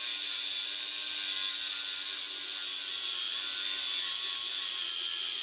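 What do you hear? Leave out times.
Electric angle grinder with an abrasive disc running steadily, grinding down a weld on the steel frame rail of a 1948 Chevy truck.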